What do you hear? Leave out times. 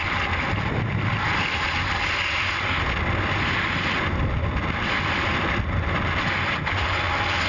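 Freefall wind rushing steadily and loudly over the camera's microphone.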